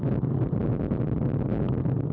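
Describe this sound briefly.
Steady wind rush and rolling road noise on a moving bicycle's Garmin VIRB action-camera microphone, heaviest in the low end.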